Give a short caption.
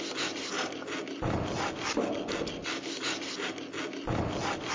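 A rhythmic collage of studio work sounds.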